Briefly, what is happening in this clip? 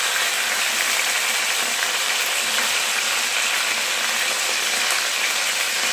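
Chicken pieces frying in hot oil in a non-stick frying pan.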